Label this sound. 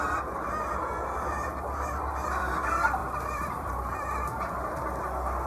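chicken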